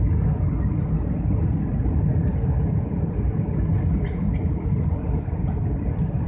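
Steady low roar of engines and rushing air inside the cabin of an Airbus A320-family jet airliner in its climb after takeoff.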